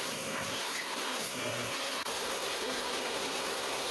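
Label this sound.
table saw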